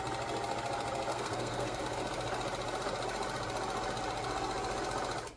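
Electric sewing machine running steadily at speed, stitching a seam, then stopping about five seconds in.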